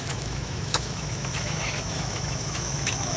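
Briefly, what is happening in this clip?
Eating at a table: scattered short clicks and knocks of chopsticks, bowls and chicken bones over a steady low hum.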